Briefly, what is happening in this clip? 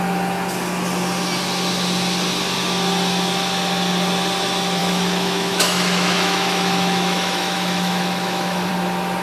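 Steady machine hum from an 800-ton stamping press during an automatic die change.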